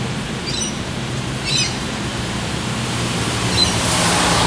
cars driving on wet suburban street with ambience.